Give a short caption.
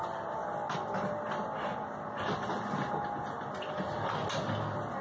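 Sliding wardrobe door being handled and things moved about on its shelves: a series of sharp knocks and clicks with rustling between them.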